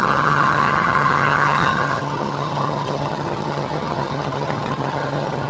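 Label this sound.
car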